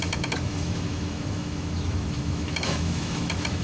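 Light metallic clicks as a steel BTR Stage 2 camshaft is slid by hand into an LS V8 block, its lobes and journals knocking against the cam bearings. There is a quick run of about four clicks just after the start and a few more about three seconds in, over a steady low hum.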